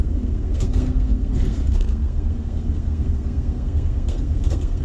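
City bus diesel engine running under way, a steady low rumble heard from inside the bus, with a few brief rattles or knocks at irregular moments.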